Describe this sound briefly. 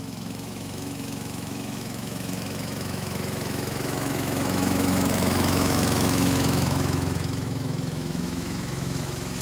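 Gas walk-behind lawn mower running steadily while mowing.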